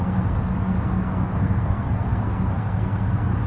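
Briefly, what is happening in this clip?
A steady low motor hum with no change in pitch, with a faint fast ticking high above it.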